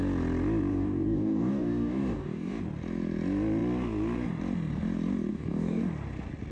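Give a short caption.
2021 Kawasaki KX250's four-stroke single-cylinder engine heard from on board as it is ridden hard, revving up and dropping again and again through the gears.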